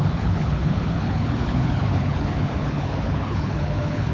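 Road traffic: motor vehicles driving past with a steady low rumble.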